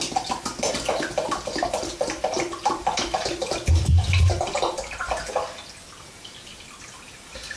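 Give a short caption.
Water poured from a plastic bottle into a stainless steel pot.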